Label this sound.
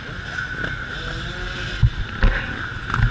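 motorcycle engines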